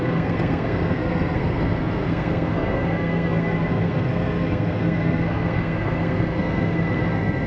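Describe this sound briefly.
Helicopter in steady flight heard from inside the cabin: the turbine engine and main rotor make a constant loud drone with a steady high whine over it.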